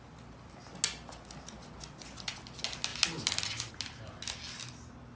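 A pug puppy scuffling on a hardwood floor as it tugs and paws at a striped cloth: irregular light clicks and scrapes, busiest between about a half and four and a half seconds in.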